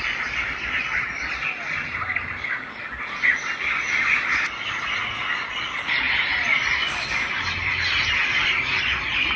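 A dense, steady chorus of many small animals chirping together, with no single call standing out.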